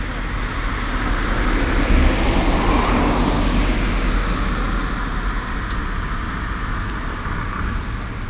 永安漁港, Xinwu Dist., Taoyuan City - Late at the fishing port
Late at the fishing port, traffic sound, Binaural recordings, Sony PCM D100+ Soundman OKM II